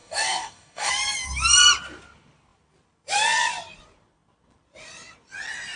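FPV mini quadcopter's motors and propellers whining in short throttle bursts, the pitch rising and falling with each, about six blips with pauses between.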